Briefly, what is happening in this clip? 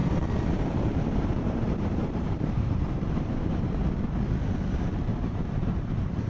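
Kawasaki Z900 ridden at highway speed: a steady rush of wind on the microphone over the inline-four engine running, its pitch drifting slightly up and down.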